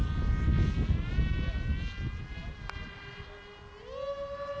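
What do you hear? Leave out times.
Electric motor and 7x5 propeller of a foam RC jet (2806.5-size 1800 kV motor on 4S) whining in flight, the pitch rising and falling with throttle and with each pass.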